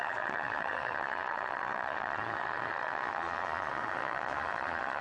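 Police vehicle sirens wailing over a loud, steady din.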